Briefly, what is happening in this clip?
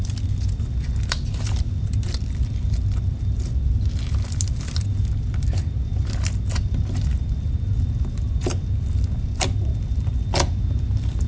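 Wet, bead-filled slime being kneaded and pulled apart by hand: irregular sticky crackles and snaps.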